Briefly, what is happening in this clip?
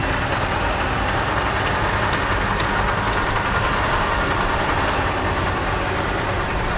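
Heavy diesel construction machinery running steadily.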